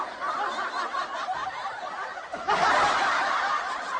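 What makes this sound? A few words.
laughter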